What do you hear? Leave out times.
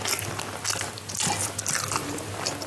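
Close-miked mouth sounds of a person chewing a meal of rice and curry, with frequent small clicks and smacks. A low steady hum runs underneath.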